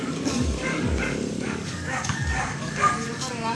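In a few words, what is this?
dog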